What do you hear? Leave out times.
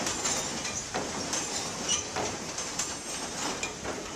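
Water-powered sawmill with wooden gears running: a series of about six sharp, evenly spaced knocks.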